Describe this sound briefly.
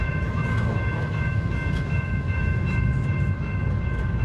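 Double-stack container train rolling past: a steady rumble of wheels and well cars on the rails, with a steady high-pitched ringing tone laid over it the whole time.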